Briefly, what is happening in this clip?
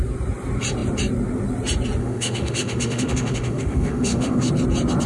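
Ink marker scratching across paper in a quick series of short strokes, as lines are drawn on a figure's leg.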